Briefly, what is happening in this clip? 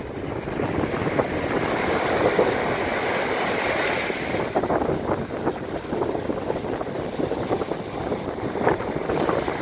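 Ocean surf.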